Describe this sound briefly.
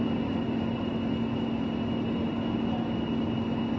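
English Electric Class 40 diesel locomotive D345 idling, its 16-cylinder engine giving a steady hum with a steady high whistle over it, the turbocharger whistle the class is known for.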